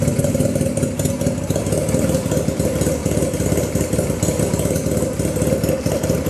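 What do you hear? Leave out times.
1997 Honda Rebel 250's air-cooled 234 cc parallel-twin engine idling steadily, run briefly to circulate freshly added oil before the level is rechecked on the dipstick.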